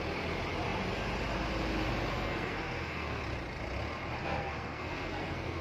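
Diesel engines of a coach bus and a cargo truck running steadily as they round a steep hairpin bend: a low engine rumble with road noise, and no horn.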